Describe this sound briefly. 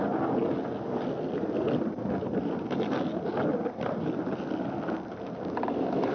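Skateboard wheels rolling on the rough concrete of an empty swimming pool.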